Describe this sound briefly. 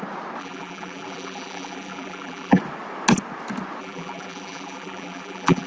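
Four sharp, isolated clicks from working a computer mouse and keyboard while editing code.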